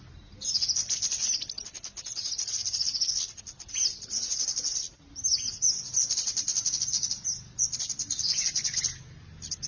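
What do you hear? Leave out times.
Cit kemade calls played as a bird-trapping lure.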